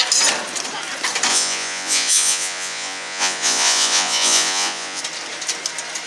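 Metal parts and tools clinking and clanking in quick irregular knocks as a crew works on a Willys jeep, over a background of crowd noise.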